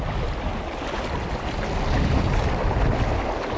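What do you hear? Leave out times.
Wind buffeting the microphone over the wash of the sea.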